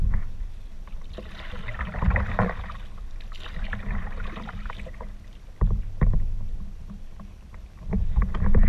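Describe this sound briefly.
Water splashing and sloshing around a kayak on choppy, wind-driven waves.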